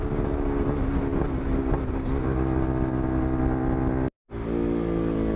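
Motorcycle engine running steadily at cruising speed. About four seconds in the sound cuts out for a moment, then the engine comes back with its pitch slowly falling as the bike slows.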